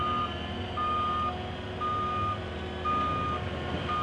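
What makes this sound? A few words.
track loader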